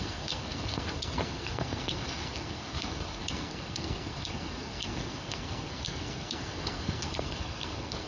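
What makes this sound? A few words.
chewing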